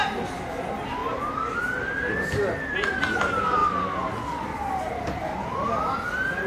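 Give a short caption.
Emergency vehicle siren in a slow wail.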